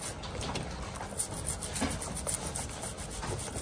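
A brush scrubbing crayfish shells clean: quick, repeated rubbing strokes, fairly faint.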